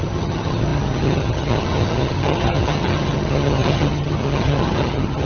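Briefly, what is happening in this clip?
NYC subway D train in motion, heard from on board: a steady rumble and rush of noise without let-up.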